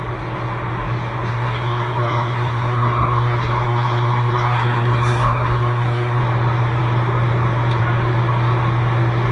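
Muffled, steady noise of a crowd jostling in a doorway, under a constant low hum, slowly growing louder. It is picked up by a phone's microphone.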